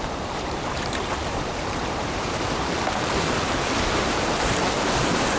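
Whitewater rushing over a river block-ramp weir on the Isar, a dense, steady rush of water that grows steadily louder as a kayak nears and runs the drop.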